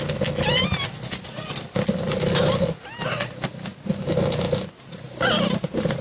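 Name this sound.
cat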